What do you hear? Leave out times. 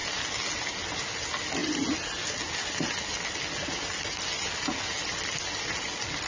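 Chopped hot peppers sizzling as they sauté in olive oil in a non-stick pot, stirred with a wooden spoon that scrapes through them and now and then taps against the pan.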